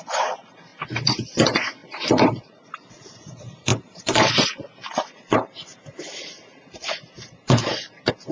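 Stiff black cardstock being handled and creased with a bone folder on a cutting mat: irregular taps, knocks and papery rustles, a few louder knocks scattered through.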